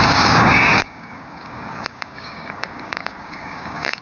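Rubbing and rustling on a handheld phone's microphone that cuts off suddenly about a second in, followed by a few faint scattered clicks and ticks.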